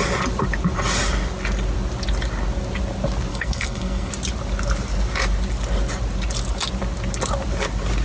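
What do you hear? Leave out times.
A person chewing a burger close to the microphone, with scattered wet mouth clicks and smacks, over a steady low hum.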